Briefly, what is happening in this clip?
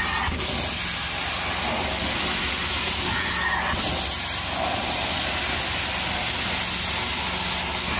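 Hot-water carpet extractor's stair tool spraying and vacuuming carpeted stair treads: a steady, loud rushing hiss of suction over a steady machine hum.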